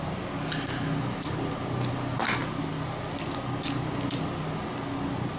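Plastic Lego pieces being handled and pressed together: a few faint, sharp clicks and taps, with one louder click about two and a half seconds in, over a faint low hum.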